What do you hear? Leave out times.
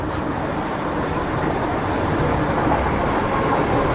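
Metro-Cammell M-Train electric multiple unit running between stations, heard inside a motor car: a steady rumble of wheels on rail and running gear.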